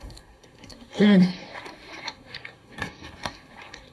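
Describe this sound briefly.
A person chewing a mouthful of chicken satay close to the microphone: soft wet mouth clicks and small smacking noises.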